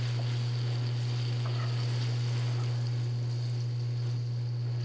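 Breaded rock cod fillets frying in hot oil in a cast-iron skillet: a steady sizzle, over a loud, steady low hum.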